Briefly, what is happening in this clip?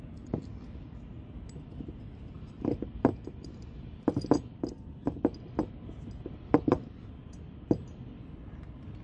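Light metallic clicks and clinks at irregular intervals as the bolts in a stanchion base plate are handled, metal tapping on metal, over a steady low background hiss.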